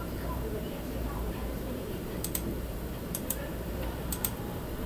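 Computer mouse clicking: three quick double clicks about a second apart over a faint low hum. Right at the end a Windows error chime sounds.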